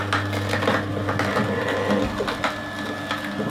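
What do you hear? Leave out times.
Solo Star 4 horizontal slow juicer running with a low, steady motor hum while carrot pieces are pushed into its auger with a plunger. Irregular cracks and clicks come from the carrot being crushed.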